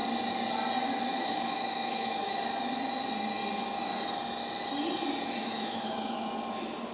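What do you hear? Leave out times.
Shinkansen trains at a station platform.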